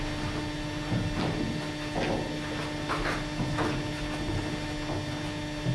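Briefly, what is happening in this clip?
Steady electrical mains hum, broken by a few soft knocks.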